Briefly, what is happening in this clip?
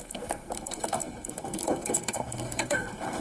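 A wiring harness being handled and pressed into a plastic strain relief: rustling of wires and scattered small plastic clicks.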